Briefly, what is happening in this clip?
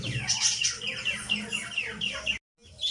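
A looped background track of bird chirps over a low steady hum.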